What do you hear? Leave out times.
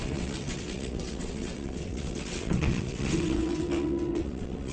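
Luas tram running between stops, heard from inside by the doors: a steady rumble of wheels on rail and running gear.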